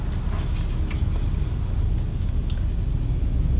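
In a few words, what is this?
background rumble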